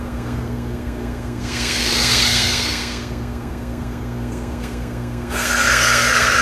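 A woman's audible breathing, paced to yoga movements: one breath about a second in, lasting about a second and a half, and another starting about five seconds in, over a faint steady hum.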